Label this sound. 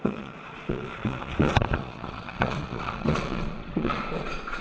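footsteps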